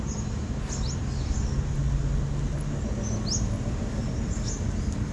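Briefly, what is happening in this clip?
Small birds chirping: short, high, quick calls scattered irregularly, some close together, over a steady low background rumble.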